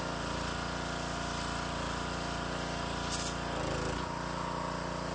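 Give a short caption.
Wilks USA TX625 petrol pressure washer's 7 hp four-stroke engine running steadily.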